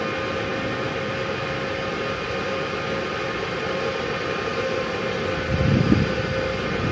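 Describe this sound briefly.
Inverter MIG welder switched on and idling, its cooling fan running with a steady hum.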